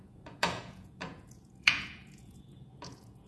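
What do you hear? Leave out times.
Sharp clicks and knocks of a plate and utensils on a glass tabletop as rice and chicken curry are mixed by hand, about nine at uneven spacing.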